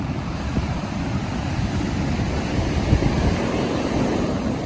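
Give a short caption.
Ocean surf breaking and washing up a sandy beach.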